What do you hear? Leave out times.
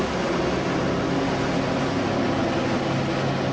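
Steady drone of a river hydrofoil's diesel engines running at speed, with a few constant low hum tones and a rush of water and wind beneath them.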